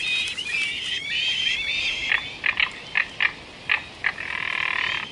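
Wild animal calls: a tangle of high, wavering chirps, then a string of short sharp calls a few tenths of a second apart, and a brief rattling trill near the end.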